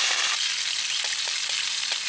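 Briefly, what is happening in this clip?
Hot oil sizzling and crackling loudly as a pork leg deep-fries.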